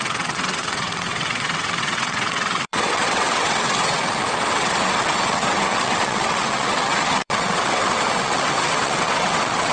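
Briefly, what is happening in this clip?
A CH-53E Super Stallion heavy-lift helicopter runs on the ground with its turbines and rotor turning, a loud steady rush of rotor and engine noise.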